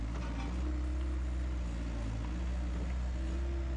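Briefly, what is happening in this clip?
Bobcat S175 skid-steer loader's diesel engine running close by, its pitch rising and falling as the loader digs and carries dirt.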